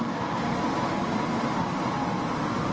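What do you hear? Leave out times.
Stuttgart S-Bahn electric multiple units in an underground station: a steady rumble with a broken electric hum from the standing trains.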